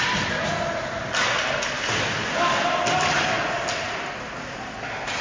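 Ice hockey play: scattered sharp clacks and thuds of sticks, puck and boards, over distant voices of players and spectators.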